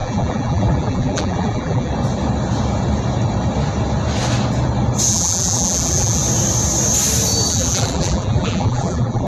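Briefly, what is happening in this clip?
Passenger train running, heard from inside the carriage: a steady low rumble of the wheels on the track, with a few brief hissing stretches.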